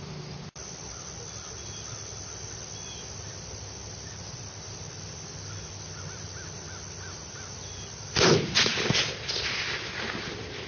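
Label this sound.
rifle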